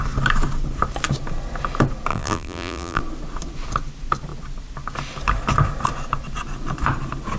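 Light handling noise with scattered small clicks, knocks and scrapes, from a circuit board being worked back into a plastic power-supply case around its transformer.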